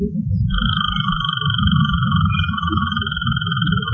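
A long, even trilled animal call starts about a second in and holds steady, over an uneven low rumble of recorder noise from a field recording made in the woods.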